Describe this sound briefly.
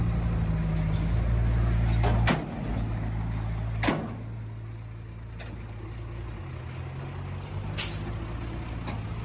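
Heavy diesel engine of earthmoving machinery working, its pitch rising and falling as the load changes, with a few sharp metal clanks.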